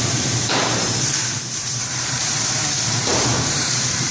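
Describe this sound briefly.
Steady machinery noise, a constant low hum under a high hiss, with a few short knocks.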